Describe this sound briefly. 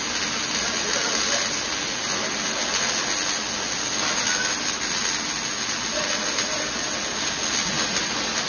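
Automatic arc welding machine welding the seam of a stainless steel water heater tank, the arc giving a steady, even hiss with a faint hum underneath.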